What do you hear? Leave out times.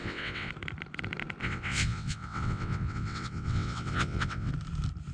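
Close, irregular scraping, rubbing and crunching: a person shifting and crawling on packed snow inside a small snow shelter, with the camera handled against his clothing.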